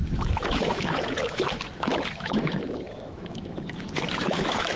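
Water splashing as a hooked largemouth bass thrashes at the surface close to the float tube, with two sharper splashes standing out about two and a half and four and a half seconds in.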